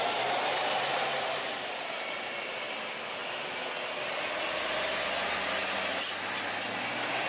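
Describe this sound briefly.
Heavy diesel trucks and motorbikes climbing a steep hill road, the truck engines running under load with their pitch rising and falling as they pass.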